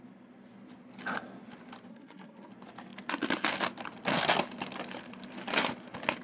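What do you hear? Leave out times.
Plastic bag and plastic wrap crinkling, rustling and tearing as they are pulled and peeled off a freshly cured micarta slab, with a few louder knocks as the slab is handled. A faint steady hum runs underneath.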